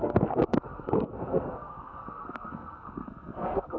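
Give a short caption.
Muffled sound of water around a submerged camera: irregular knocks, bumps and gurgling from water moving against the camera, over a steady background tone.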